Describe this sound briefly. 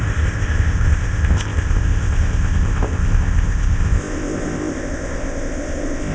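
Weidemann T6025 CC70 telehandler's diesel engine running, its pitch stepping up and down several times as the revs rise and fall.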